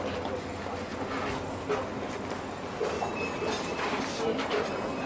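Busy shop ambience: a steady background hum and hubbub with faint, indistinct shoppers' voices and occasional clicks and rustles. A short high tone sounds a little past halfway.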